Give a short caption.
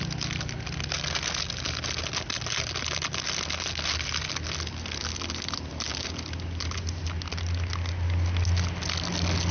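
Thin clear plastic packaging crinkling and crackling as it is handled and pulled open by hand to free a toy, in a dense irregular patter of small crackles.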